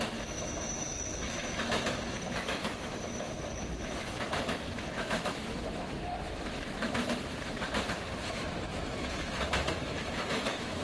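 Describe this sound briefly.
Freight cars rolling past close by, their steel wheels clattering over the diamond crossing and rail joints in repeated clusters of heavy knocks over a steady rumble.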